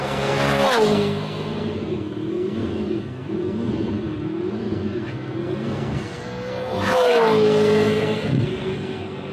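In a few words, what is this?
race car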